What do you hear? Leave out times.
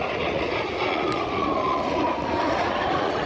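Military jet fighter flying a display pass, its engine roar growing steadily louder.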